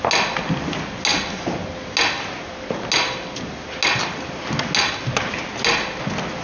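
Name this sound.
metronome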